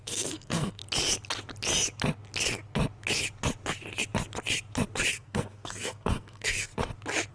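Rapid scratching of an itch: a run of short, rough scratch strokes, about three or four a second.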